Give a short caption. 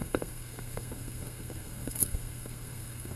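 Pen scratching and tapping on paper while small details are drawn: a string of faint ticks and scrapes.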